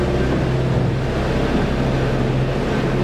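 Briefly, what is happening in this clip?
A steady machine hum and rumble with several held low tones.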